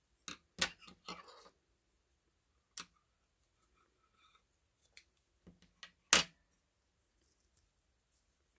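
Scattered light clicks and taps from crocheting by hand with a metal crochet hook over a stone countertop, about a dozen in all, the loudest about six seconds in.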